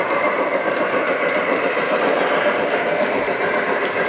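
O gauge model train cars rolling along the layout's track: a steady rattle of metal wheels on the rails, with a few faint clicks.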